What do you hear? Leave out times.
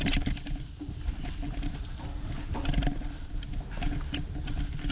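Steady wind rumble on the microphone during a ride along rough singletrack, with scattered sharp clicks and rattles from the trail.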